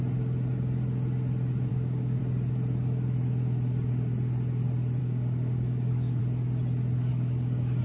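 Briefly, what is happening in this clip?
Light aircraft's engine and propeller running steadily, heard from inside the cabin as a loud, even low drone.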